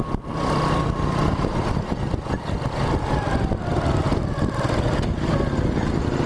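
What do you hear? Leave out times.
Motorcycle engine running at road speed under heavy wind noise on the camera's microphone.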